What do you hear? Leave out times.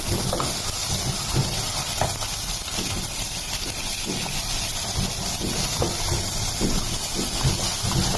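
Sliced onions sizzling in hot mustard oil in a metal pan, steadily hissing, while a wooden spatula stirs them with repeated short scrapes and knocks against the pan.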